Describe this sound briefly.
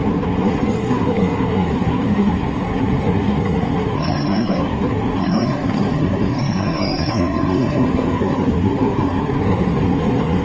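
Cummins ISL9 inline-six diesel engine of a 2011 NABI 416.15 transit bus with a ZF Ecolife automatic transmission, running steadily as heard from inside the bus.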